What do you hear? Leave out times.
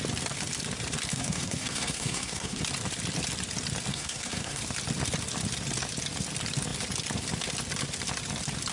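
Wood fire burning in a fireplace: steady low flame noise with frequent sharp, irregular crackles and pops from the burning wood.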